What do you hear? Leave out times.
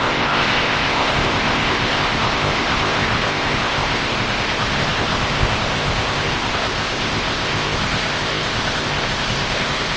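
Small waterfalls splashing over rock ledges into a lake: a steady rush of falling water that grows gradually louder.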